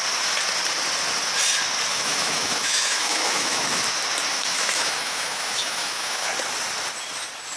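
Outdoor rural ambience: a steady high insect buzz over a hiss, with a few scattered small clicks.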